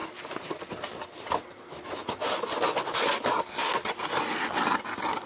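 Hands handling a cardboard display case and the shrink-wrapped boxes inside it: irregular scrapes and light clicks of card and plastic, busier in the second half.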